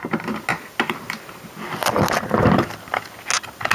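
Hands handling a plastic battery-operated saxophone Santa figure: irregular clicks and knocks.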